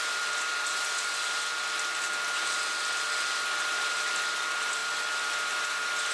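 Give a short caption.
Wood lathe running with a steady motor whine and hiss while a hand-held chisel cuts a small spinning wooden piece.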